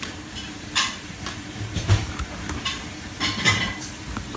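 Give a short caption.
A basenji gnawing and crunching a raw carrot: irregular crisp crunches and clicks with short pauses between bites.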